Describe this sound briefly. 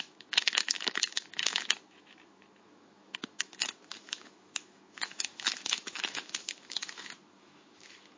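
Clear plastic packaging of squishy toys crinkling as it is handled, in irregular bursts with short pauses between them.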